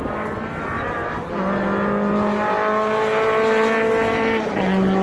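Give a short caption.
Rally cars drifting. A BMW E30 M3's engine revs up and down over and over under throttle, with tyre squeal.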